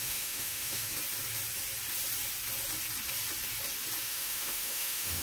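Sliced mushrooms sizzling steadily in butter in a nonstick frying pan, stirred with a spatula as they shallow-fry.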